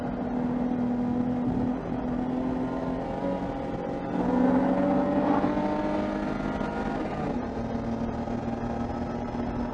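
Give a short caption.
BMW E30 325is race car's 2.5-litre straight-six at racing speed under load. Its pitch climbs and drops back again and again as the throttle goes on and off.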